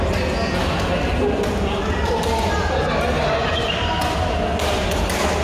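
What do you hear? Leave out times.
Badminton rackets hitting shuttlecocks: sharp, irregular smacks from rallies on several courts, over a steady babble of players' voices and a low hum in a large sports hall.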